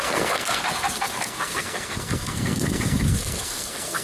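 Podenco Andaluz hunting dog panting hard in the heat, with scattered sharp crackles through the first second and a half and a low rumble starting about two seconds in.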